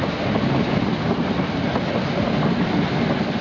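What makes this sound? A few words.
freight train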